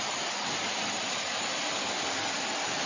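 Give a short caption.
High-pressure water jet hissing from the spray lance of an electric hot water pressure washer.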